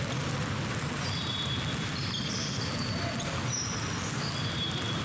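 Many basketballs dribbled at once on a hardwood gym floor, a continuous overlapping clatter of bounces with no single beat, with short high sneaker squeaks coming and going.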